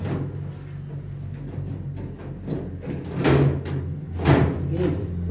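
Handling noise at a washing machine: a few scraping knocks as hands work the metal back panel and hoses, the loudest two about a second apart midway through, over a steady low hum.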